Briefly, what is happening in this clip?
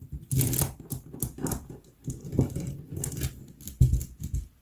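Plastic K'NEX chain links and puzzle pieces clicking and rattling as the chain is handled and threaded through the rods of a K'NEX baguenaudier puzzle.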